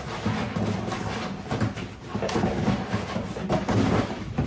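Cardboard rustling and scraping as an inner carton is worked out of a large cardboard box, with one louder knock about four seconds in.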